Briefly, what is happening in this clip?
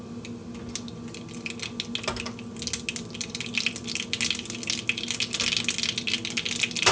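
Mustard seeds crackling and popping in hot oil in a small stainless steel pan while a tadka is tempered.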